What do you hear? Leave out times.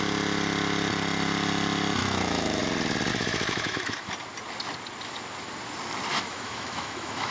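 A small engine running steadily.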